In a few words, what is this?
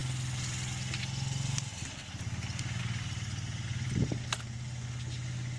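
vehicle engine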